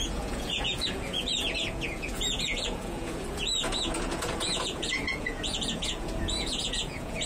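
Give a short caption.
A brood of young chicks and ducklings peeping continuously: many rapid, high-pitched peeps overlapping without a break.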